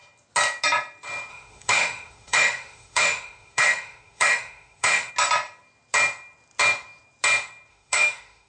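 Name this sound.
hammer on anvil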